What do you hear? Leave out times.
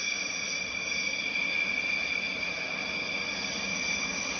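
Dassault Rafale's twin M88 turbofan engines at taxi power: a steady high-pitched whine.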